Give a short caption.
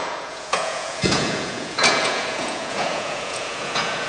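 Steel concrete-pole moulds being bolted shut by hand.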